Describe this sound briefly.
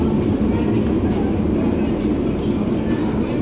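Steady hum of a car driving slowly, heard from inside the cabin.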